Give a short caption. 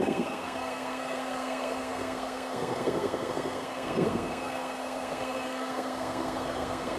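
Electric hand mixer running steadily at speed, its beaters whipping egg whites and sugar into meringue, with a steady motor whine and irregular knocks from the beaters in the bowl.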